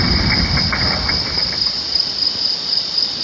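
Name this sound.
campfire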